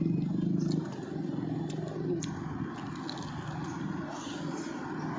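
Soft clicks and smacks of someone biting and chewing a piece of omelette close to the microphone, over a steady low engine hum from traffic that is loudest in the first second.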